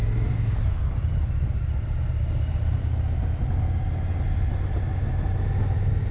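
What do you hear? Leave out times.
Petrol running from a pump nozzle into a motorcycle's fuel tank, a steady hiss.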